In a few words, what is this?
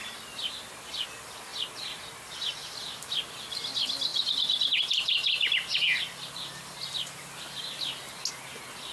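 songbird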